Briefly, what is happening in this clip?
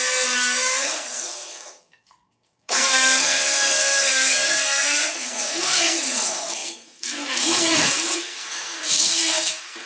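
Handheld electric marble cutter with a diamond blade cutting granite.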